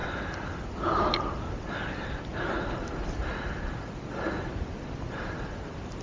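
A man breathing audibly, roughly one breath a second, while walking through snow.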